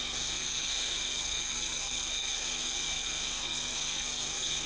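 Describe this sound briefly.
Steady night chorus of crickets and other insects: several high trills held without a break. A few short, unidentified sounds break through.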